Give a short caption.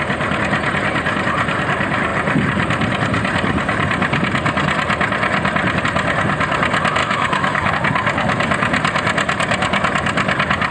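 Antique John Deere tractor engine running hard under load as it drags a weight transfer sled, a steady, rapid firing beat throughout.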